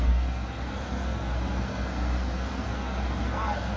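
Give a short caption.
Bobcat S185 skid-steer loader's diesel engine working under load as it pushes brush and small trees.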